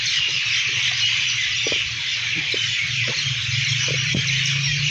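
Steady rush of water pouring from a pipe into a small stone well tank.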